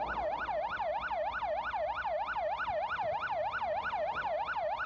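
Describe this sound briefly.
Police car siren in a fast yelp.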